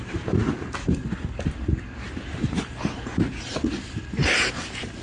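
Great Dane puppy and adult Great Dane playing together on a rug: irregular thumps and scuffles from paws and bodies, with a short breathy huff about four and a half seconds in.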